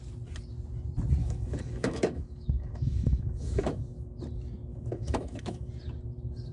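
Ratchet and socket extension clicking and scraping against metal as the loosened timing-chain tensioner of a 2006–2010 Ford Explorer engine is unscrewed by hand, several short knocks scattered through, over a steady low hum.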